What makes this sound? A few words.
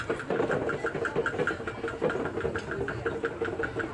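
drum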